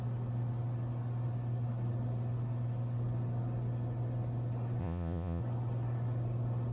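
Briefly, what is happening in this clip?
Cessna 182's piston engine and propeller droning steadily in flight, heard inside the cabin: a deep, even hum with no change in power.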